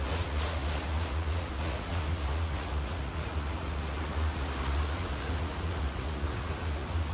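Autorack freight cars of a passing train rolling by, a steady rumble of steel wheels on the rails.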